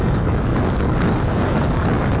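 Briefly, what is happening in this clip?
Wind buffeting the microphone in a loud, steady rumble.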